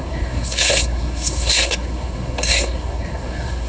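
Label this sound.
tape measure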